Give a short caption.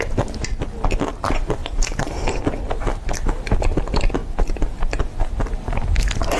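Close-miked eating sounds of a chocolate-shelled mousse cake: chewing and crunching with moist mouth noises and many small clicks all the way through.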